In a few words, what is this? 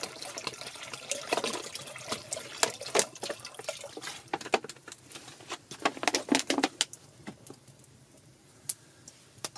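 water pouring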